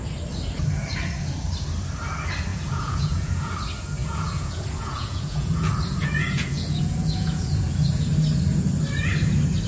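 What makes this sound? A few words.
bird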